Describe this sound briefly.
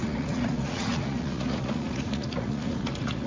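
Newborn Miniature Schnauzer puppy squeaking: a few short rising squeaks.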